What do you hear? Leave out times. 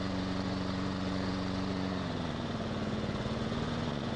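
Honda petrol engine on a Hayter rotary lawnmower running at a steady speed.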